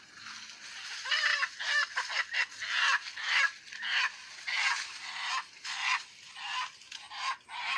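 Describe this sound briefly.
Leaves and branches rustling.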